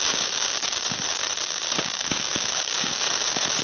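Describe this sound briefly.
Fireworks going off.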